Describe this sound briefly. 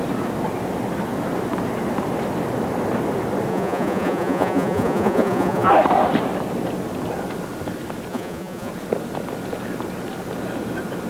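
Large tennis-stadium crowd murmuring steadily between points.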